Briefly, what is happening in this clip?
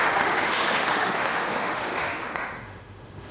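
Snooker audience applauding.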